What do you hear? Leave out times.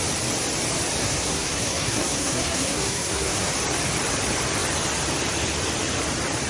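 Twin waterfalls pouring into a plunge pool.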